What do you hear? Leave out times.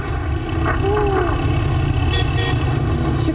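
Motorcycle engine running at a steady road speed, with a constant low rumble of engine and wind on the microphone.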